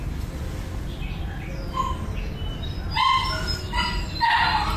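Young kitten meowing: a couple of faint high mews about two seconds in, then louder high-pitched mews in the last two seconds, the loudest near the end.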